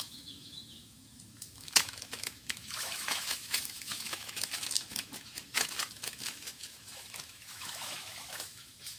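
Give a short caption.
Shallow muddy water sloshing, trickling and splashing as hands and a plastic crate scoop and stir through a drying pond's last puddle.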